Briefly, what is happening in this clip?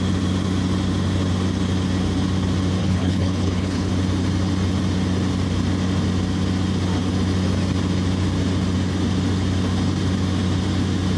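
Inside the cabin of a small propeller plane in flight: the engine's steady drone, a constant low hum with an even rushing hiss of air over it.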